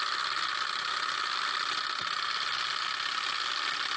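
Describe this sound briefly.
Sunnytech two-cylinder hot-air Stirling engine running steadily now that it is hot, its pistons and flywheels turning and rubber-band belts driving the built-in generator, with a thin, steady high-pitched whine.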